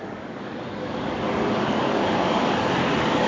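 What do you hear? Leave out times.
Articulated electric trolleybus approaching and passing close.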